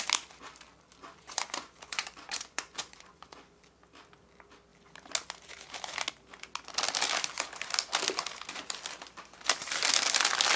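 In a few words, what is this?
snack bag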